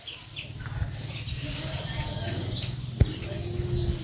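Infant macaque squealing: a long high-pitched arching cry about one and a half seconds in, then a shorter one near the end. A single sharp click sounds just after the third second.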